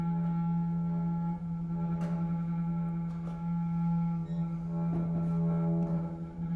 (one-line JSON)
{"title": "Tallinn, Lai, Hobuveski theater - chello performance", "date": "2011-07-07 21:20:00", "description": "intense and silent chello performance by Charles Curtis. clicking and crackling chairs, tension.", "latitude": "59.44", "longitude": "24.75", "altitude": "26", "timezone": "Europe/Tallinn"}